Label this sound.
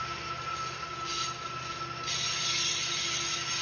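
freight train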